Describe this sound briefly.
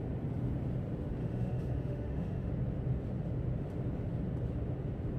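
A car driving on snow-covered roads, heard from inside the cabin.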